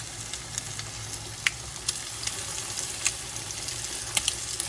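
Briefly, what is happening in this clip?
Floured chicken wing lollipops frying in hot oil in a pan: a steady sizzle with scattered pops and crackles.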